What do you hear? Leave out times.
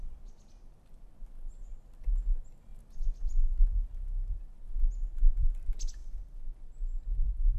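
Small birds calling in snowy woods.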